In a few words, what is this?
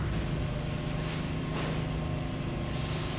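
subway train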